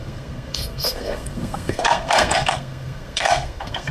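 Plastic diamond-painting pens clicking and knocking against each other as they are picked through: a scatter of light, sharp clicks, several in quick succession about two seconds in.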